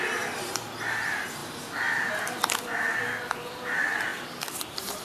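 A bird calling five times, about one call a second, each call harsh and about half a second long. Light clicks of a smartphone being handled are heard between the calls.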